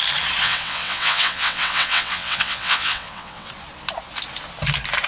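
Paper packet of Quaker instant oatmeal being torn and shaken out into a bowl: the paper crinkles and rustles, loudest at the start, with many small crackles. A dull thump comes near the end.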